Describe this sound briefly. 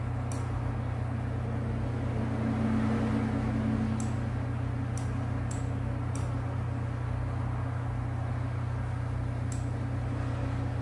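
Steady low hum of running equipment.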